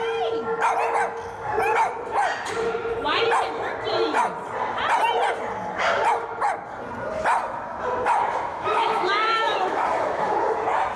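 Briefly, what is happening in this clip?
Several dogs barking in a shelter kennel room.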